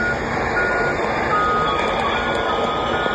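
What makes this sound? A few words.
reversing alarm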